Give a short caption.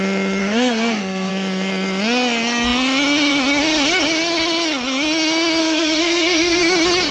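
Traxxas Nitro Slash RC truck's small nitro engine running, its high-pitched note rising and falling again and again as the throttle is worked.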